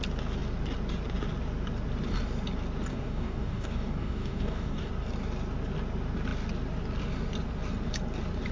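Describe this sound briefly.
Steady low rumble of a car's cabin noise, with faint scattered crunches of Oreo cookies being chewed.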